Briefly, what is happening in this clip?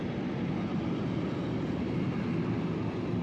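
Freight train wagons rolling past at close range: a steady rumble and clatter of wheels on the rails.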